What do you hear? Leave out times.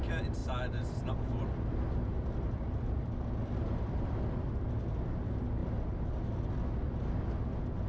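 Steady engine and road noise inside an HGV tractor unit's cab at motorway speed, with wind buffeting the lorry.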